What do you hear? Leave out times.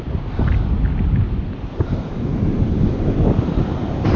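Wind buffeting the camera microphone with a heavy low rumble that rises and falls in gusts, over the steady wash of breaking surf.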